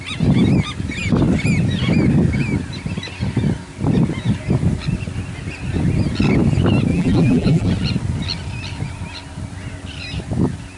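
Waterbirds calling: bursts of low calls come and go, loudest about a second in and again around six to seven seconds in, over many short high chirping calls.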